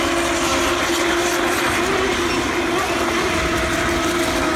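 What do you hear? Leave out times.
Pro Boat Recoil radio-controlled boats racing, their brushless electric motors giving a steady whine that wavers slightly in pitch, over the hiss of the hulls cutting through the water.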